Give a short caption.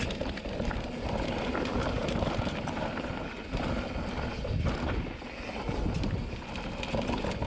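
Mountain bike rolling fast down a dirt singletrack: knobby tyres crunching over dirt and rocks, with the bike rattling over bumps and wind buffeting the camera microphone.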